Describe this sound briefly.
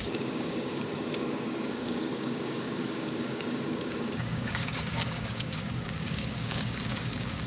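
Pork fat sizzling and crackling in a hot pan, with many small pops and spits over a steady low hum.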